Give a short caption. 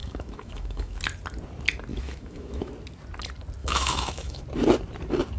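Close-miked eating by hand: chewing and crunching of fried food, with many short sharp crunches throughout.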